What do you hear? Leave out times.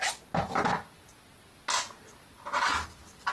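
A screwdriver turns out the screws of a Cerberus Guinard SIR-24-FC fire-siren's plastic case, with scratchy squeaking as the screws turn and scattered clicks and knocks of the case being handled.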